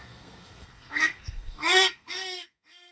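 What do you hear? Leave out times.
Duck quacking over and over, in runs of several quick quacks separated by short pauses.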